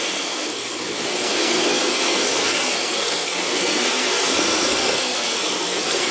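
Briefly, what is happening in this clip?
Bosch GST 700 500 W jigsaw cutting through a wooden panel, a steady buzzing rasp of the reciprocating blade.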